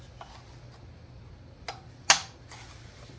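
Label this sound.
electrical connector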